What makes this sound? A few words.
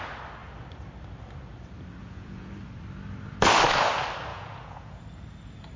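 gunshot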